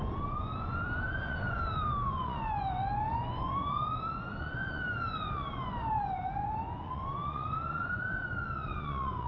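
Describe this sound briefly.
Emergency vehicle siren wailing.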